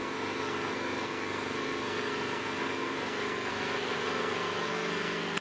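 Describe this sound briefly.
Air die grinder with a small abrasive disc running steadily as it grinds the cut edge of a plastic panel.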